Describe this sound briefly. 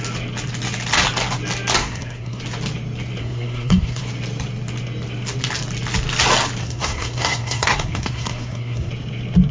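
Foil trading-card pack wrappers crinkling and tearing as gloved hands open packs, in about seven short bursts, with a few light knocks of handling. A steady low hum runs underneath.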